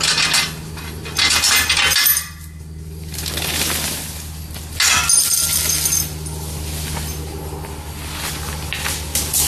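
Kubota B2601's three-cylinder diesel engine idling steadily, with four bursts of metallic clinking and rustling in the first six seconds as the tow strap and its hardware are handled at the grapple.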